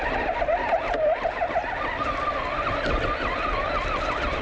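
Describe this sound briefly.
Traxxas Rustler 4x4 RC truck's electric motor and geared drivetrain whining, the pitch rising and falling with the throttle, over the crunch of its tyres on dirt, leaves and roots, with a few brief knocks.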